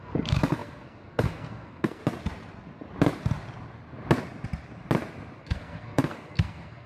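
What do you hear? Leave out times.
Fireworks display.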